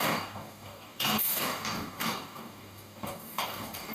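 Metal clinks and clacks of a steel bar-type French door handle lock being fitted over the door's lever handles. The loudest clack comes a little over a second in, with smaller clicks near the end.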